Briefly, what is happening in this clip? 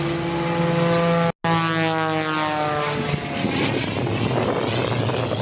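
Propeller aerobatic plane's engine passing overhead.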